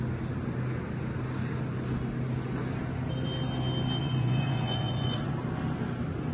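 City traffic heard from high above: a steady hum of engines and road noise, with a faint high-pitched tone held for about two seconds near the middle.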